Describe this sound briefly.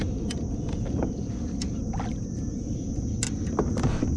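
Steady low rumble of wind on the microphone, with scattered light clicks and knocks from the rod, reel and kayak as a hooked fish is reeled in.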